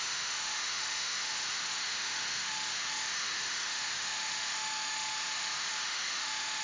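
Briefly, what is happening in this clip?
Vertical band sawmill running and cutting a log of Japanese kalapanax (sen): a steady, loud hiss of the blade with a thin, steady whine above it.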